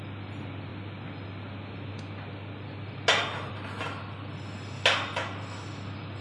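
Steady low mechanical hum with two sharp knocks about two seconds apart, the second a quick double knock.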